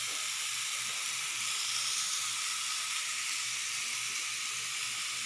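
Raw chicken pieces sizzling on a grill pan over a portable gas stove: a steady hiss.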